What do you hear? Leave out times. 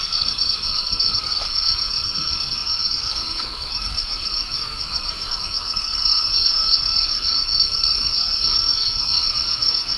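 Crickets chirping steadily at night in rapid pulsing trills.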